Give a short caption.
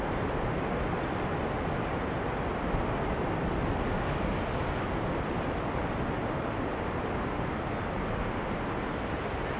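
Ocean surf: small waves breaking and washing up a flat sandy beach, heard as a steady, even rush of water.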